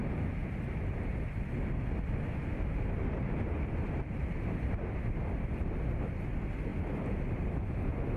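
Storm wind buffeting the microphone: a loud, steady low rumble of noise with no distinct pitched sound in it.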